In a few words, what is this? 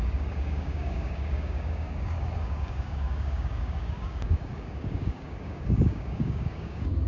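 wind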